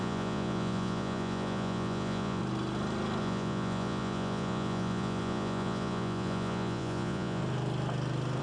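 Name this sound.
lawn mower engine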